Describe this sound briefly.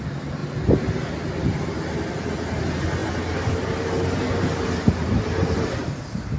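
Car engine and tyre noise heard from inside the cabin while driving, a steady hum with a few light knocks.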